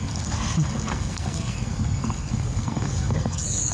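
Young long-tailed macaque giving a brief high-pitched squeal near the end, over steady outdoor background noise with a few faint clicks.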